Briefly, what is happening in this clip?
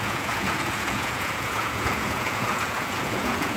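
Steady rain falling in a thunderstorm.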